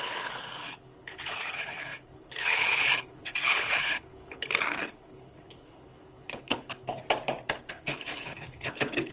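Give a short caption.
Thick freezer frost being scraped off with a plastic scraper: raspy strokes in quick bouts with short pauses between them.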